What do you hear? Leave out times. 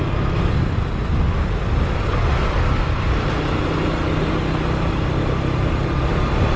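Motorcycle engine running at a steady cruise while riding, with heavy wind rush over the microphone.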